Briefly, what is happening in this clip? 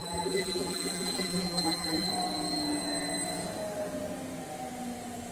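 Subway train running with its wheels squealing on the rails: several high screeching tones, some sliding slowly down in pitch, over a steady rumble.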